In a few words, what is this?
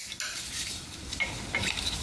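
ratchet wrench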